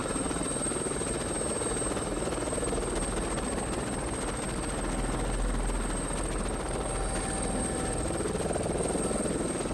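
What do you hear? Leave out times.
Aérospatiale Gazelle helicopter running, a steady high turbine whine over dense rotor noise.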